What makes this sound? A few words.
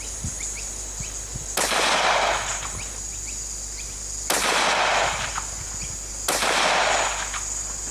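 rifle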